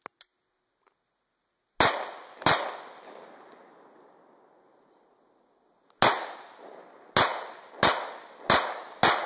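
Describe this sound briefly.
Ruger P89DC 9mm semi-automatic pistol firing ten shots, each trailing off in a long echo.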